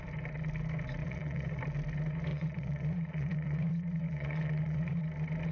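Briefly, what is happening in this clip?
Bicycle riding along an asphalt street, picked up by a camera clamped to the seat post: a steady rumble of tyres, frame vibration and wind on the microphone.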